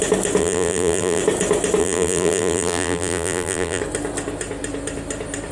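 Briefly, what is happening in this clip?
Antique kerosene-burner-driven fan running: its small piston engine makes a rapid, steady mechanical ticking as the blades spin.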